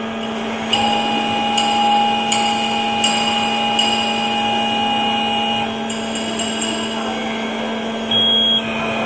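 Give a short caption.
Hot wire foam cutting machine running as its wire feeds into a foam block.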